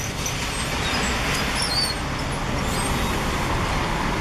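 Intercity coach bus pulling in, its engine rumbling under steady tyre hiss on wet pavement, growing louder as it comes closer. A few faint high squeaks sound over it.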